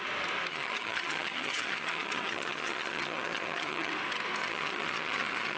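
Steady hubbub of many voices in a large exhibition hall, with scattered small clicks.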